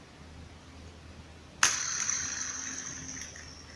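A sharp flick about two seconds in sets a Rubik's cube core, used as a homemade plastic fidget spinner, spinning; a thin high whir follows and slowly fades as it slows down.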